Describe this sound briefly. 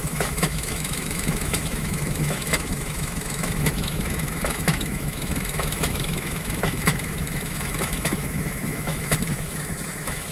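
Steady rumbling and rattling of travel along a railroad track, with frequent sharp clicks over a constant low hum.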